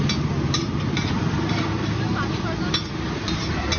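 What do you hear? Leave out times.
Onions and tomatoes sizzling on a large flat griddle, with a metal spatula repeatedly scraping and clicking against the griddle surface.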